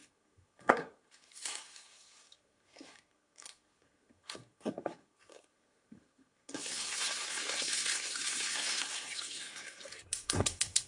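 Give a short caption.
Meat and vegetables being set into an aluminium stockpot with two heavy thuds and some lighter knocks.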